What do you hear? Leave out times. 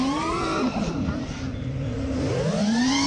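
FPV quadcopter's brushless motors and propellers whining, the pitch swinging up and down with the throttle.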